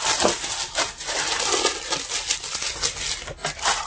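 Tissue paper crinkling and rustling as it is pulled open by hand, with many short, sharp crackles.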